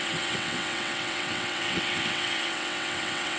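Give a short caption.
A portable tire air compressor running steadily with a motor whine and hiss.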